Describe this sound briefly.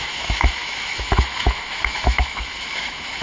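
Whitewater rapids rushing past a kayak, with frequent irregular thumps and knocks as waves slap the hull and the bow-mounted camera.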